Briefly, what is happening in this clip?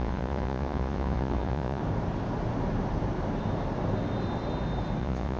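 Steady, even background rumble and hiss.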